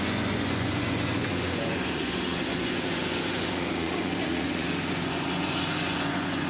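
Compact farm tractor's engine running steadily as the tractor is put in gear and driven off.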